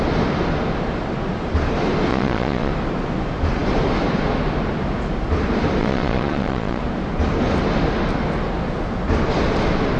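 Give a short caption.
City ambience among high-rise tower blocks: a dense, steady wash of distant construction and city noise reverberating off the buildings, with occasional low thumps.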